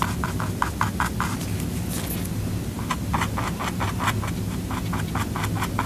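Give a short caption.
Paintbrush scrubbing acrylic paint onto a canvas in quick short strokes, faint, in two runs.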